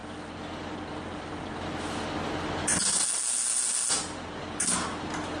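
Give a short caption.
Wire-feed (MIG) welder arc crackling in short tack-weld bursts on sheet steel.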